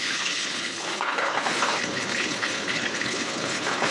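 A Chilean sea bass fillet sizzling steadily in hot oil in a metal skillet on a gas burner.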